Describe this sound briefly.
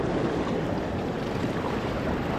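Shallow surf washing and churning around the legs, with wind buffeting the microphone, steady throughout.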